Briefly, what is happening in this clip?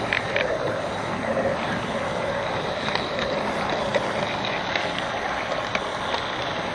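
HO-scale model freight train rolling along its track, heard from a camera riding on the train: a steady rolling rumble with a few light clicks.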